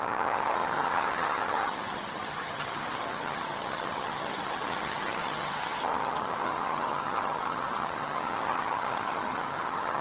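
Battered food sizzling steadily in hot deep-frying oil, with scattered small pops; the sizzle shifts abruptly twice.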